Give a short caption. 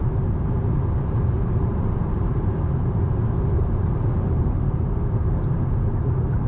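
Hyundai Sonata driving at a steady pace: an even, low rumble of engine and tyre noise that stays unchanged throughout.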